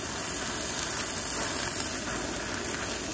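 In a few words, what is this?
sizzling meat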